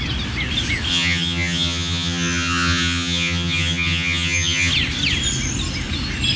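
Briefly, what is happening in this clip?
Several songbirds calling at once, an early-spring mix of repeated chirps and quick trills throughout, over a steady low hum.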